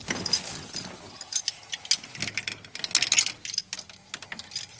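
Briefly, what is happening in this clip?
Keys jangling, with irregular clicks and knocks as a person handles an old pickup truck's door and cab, ending with the key going to the ignition.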